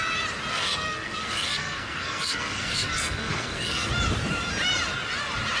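Chinese egret chicks begging at the nest, a fast run of short, high, arching calls, repeated many times a second, as a parent arrives with food. A few sharp clicks come in among the calls.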